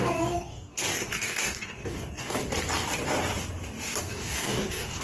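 Hard plastic toy track pieces clattering and clicking as a child rummages in a cardboard box and pulls them out.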